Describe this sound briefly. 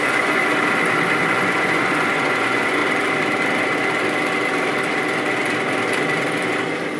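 Monarch engine lathe taking a heavy facing cut with a carbide insert: 250 thou depth of cut at 7.5 thou per revolution, just under 300 RPM. A steady cutting and gear noise with a high steady whine, with the machine not straining ("cruising").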